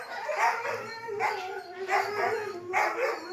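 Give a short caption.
Siberian husky howling and whining in long wavering calls with short breaks, while tied to another husky during mating.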